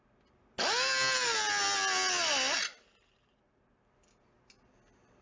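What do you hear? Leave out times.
Pneumatic grinder with a small disc grinding a sheet-metal bicycle tank.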